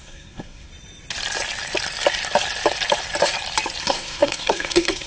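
Chopped garlic sizzling in hot oil in an aluminium camping pot, starting suddenly about a second in, with a spoon clicking and scraping against the pot as it is stirred.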